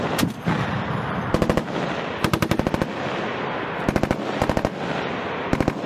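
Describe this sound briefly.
Several tripod-mounted M2 .50-calibre heavy machine guns firing bursts of rapid, evenly spaced shots, often overlapping, with a rolling echo between bursts.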